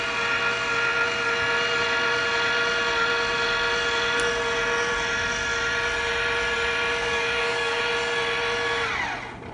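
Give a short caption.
Sky-Watcher 10-inch GOTO Dobsonian's drive motors slewing the telescope: a steady, high whine made of several tones.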